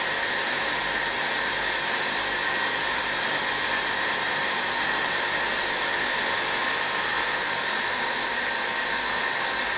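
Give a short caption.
Glass edging machine running steadily, its motors whirring as a glass sheet is carried along the chain-track conveyor.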